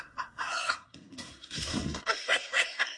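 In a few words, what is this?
chicken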